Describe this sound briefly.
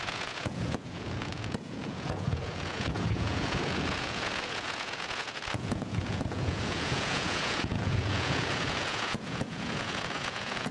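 Fireworks display: aerial shells bursting in rapid, overlapping succession, a dense run of bangs throughout.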